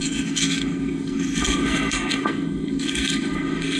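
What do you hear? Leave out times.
Small carving knife slicing and scraping wood in short, scattered cuts.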